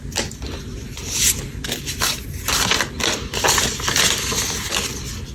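Paper banknotes rustling and crinkling faintly as bills are handled and slid into a binder's cash envelope, with scattered short crisp ticks.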